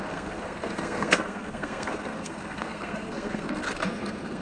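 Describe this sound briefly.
Felt Decree 3 mountain bike riding over a loose dirt and gravel trail: steady tyre and wind noise on the camera's microphone, broken by scattered sharp clacks and rattles from the bike over rocks and bumps.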